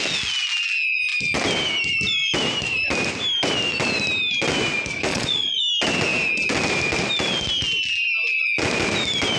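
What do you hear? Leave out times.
Continuous barrage of aerial fireworks: rapid loud bangs one after another.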